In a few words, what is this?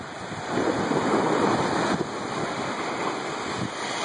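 ocean waves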